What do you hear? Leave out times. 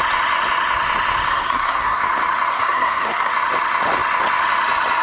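Radio-controlled scale Peterbilt logging truck driving over a dirt track: a steady mechanical running sound from its drive, with scattered small clicks and crunches from the ground under the tyres.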